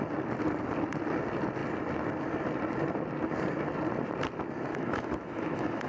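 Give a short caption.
Steady rolling noise of a road bike heard through its bike-mounted camera: tyre and road rumble on tarmac mixed with wind rush.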